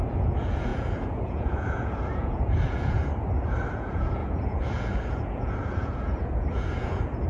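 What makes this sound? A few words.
breathing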